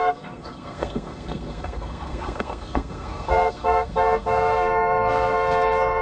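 A vehicle horn honking: one short blast, then three quick toots and a long blast of about two seconds.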